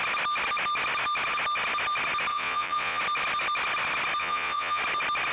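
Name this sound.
radio static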